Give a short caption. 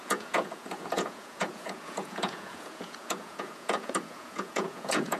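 Irregular metallic clicks and taps of a socket wrench on a long extension turning the 8 mm handle bolt inside a truck door's handle opening, with a few sharper knocks among them.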